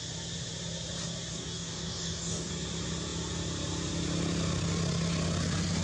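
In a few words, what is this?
engine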